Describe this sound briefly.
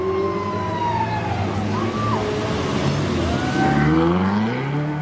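Sports car engines revving and accelerating past one after another, their pitch climbing in several rising sweeps.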